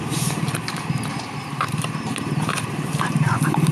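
A dog chewing a meaty bone: irregular sharp cracks and clicks of teeth on bone, over a steady low hum.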